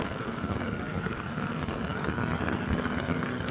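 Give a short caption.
Electric ducted fan of a Freewing 70 mm F-35 RC jet whining at low taxi throttle.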